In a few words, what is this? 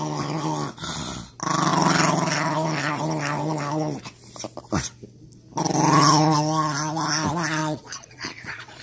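dog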